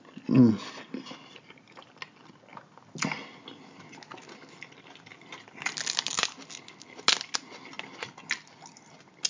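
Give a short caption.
Close-up mukbang eating sounds: wet chewing and sucking of seafood, with crackling snaps as snow crab leg shells are broken apart by hand.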